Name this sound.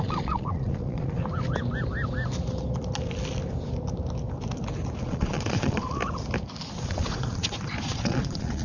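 waterfowl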